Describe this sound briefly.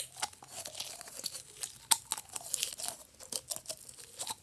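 Blue glitter slime squeezed and stretched by hand, giving a dense run of sticky crackling clicks and squelching squeaks.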